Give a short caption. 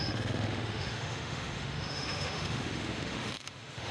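Busy street traffic: a steady low rumble of passing motorbikes and cars that swells and fades, with faint voices in the background.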